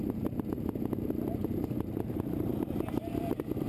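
Trial motorcycle engine idling close by, a steady low running dense with small uneven ticks.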